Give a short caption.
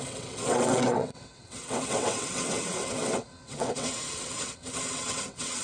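RIKON 70-1218VS midi wood lathe running with a steady hum while a carbide-tipped turning tool cuts the outside of a spinning maple and mahogany bowl blank. The cut makes a rasping scraping noise that swells and fades as the tool is worked along the rest, with a few short breaks.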